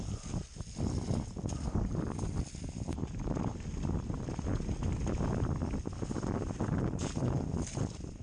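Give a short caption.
A mountain bike ridden over a rough, muddy trail: tyre rumble and the bike rattling over bumps, with wind buffeting the on-board camera's microphone.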